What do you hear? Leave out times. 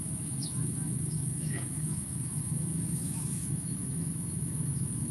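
Outdoor lakeside ambience: a steady low rumble, a continuous high-pitched insect drone, and short scattered bird chirps throughout.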